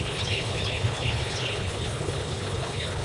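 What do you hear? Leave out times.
Steady outdoor background noise with a low hum and faint insect chirring.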